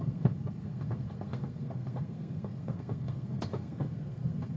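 Marker pen writing on a glass board: faint, scattered short taps and squeaks of the tip against the glass, over a low steady hum.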